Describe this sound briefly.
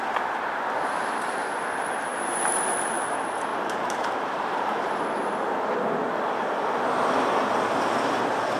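Steady city-street ambience: an even rushing noise of traffic and air picked up by a pocket camcorder's built-in microphone while it is carried along a sidewalk.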